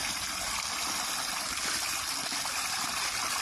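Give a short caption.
Water from a hose pouring steadily into a steel basin of freshly dug sweet potatoes, splashing over them as they are washed by hand.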